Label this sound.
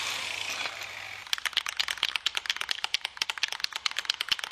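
angle grinder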